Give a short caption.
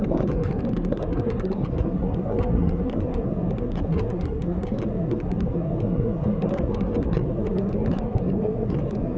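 Steady drone of a bus cruising on a motorway, heard from inside the cabin: engine and tyre rumble with a faint steady hum and many light clicks and rattles.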